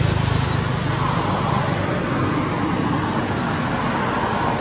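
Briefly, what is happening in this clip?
Road traffic noise from a passing motor vehicle.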